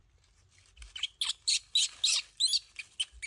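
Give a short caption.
A baby macaque gives short, high, wavering squeals.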